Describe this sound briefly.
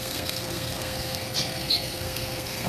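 Small rock waterfall trickling and splashing into a garden pond: a steady wash of falling water.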